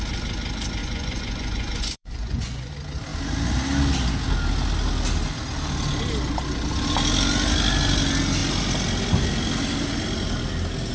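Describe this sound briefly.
Heavy truck engines running, with people's voices in the background.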